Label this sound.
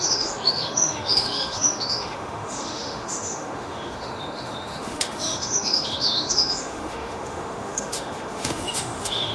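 songbird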